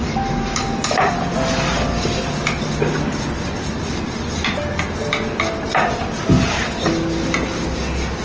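Rolling pin rolling out a potato-stuffed wheat-dough paratha on a wooden board: a soft, continuous rubbing with a few light knocks of the pin against the board.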